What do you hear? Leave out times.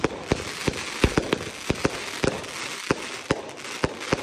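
A 49-shot consumer firework cake firing.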